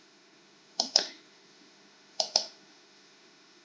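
Computer mouse button clicked twice, about a second and a half apart. Each click is a quick double tick of press and release.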